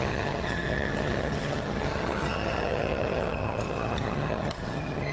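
Short high squeaks of court shoes on a badminton court over the steady din of a crowded sports hall, with a couple of sharp clicks near the end.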